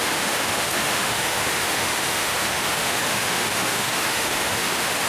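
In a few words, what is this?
rain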